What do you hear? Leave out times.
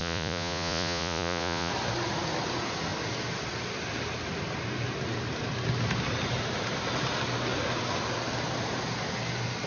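O-gauge model trains running on Lionel three-rail tubular track: a steady rushing rumble of wheels and motors on the metal rails, with a low steady hum underneath.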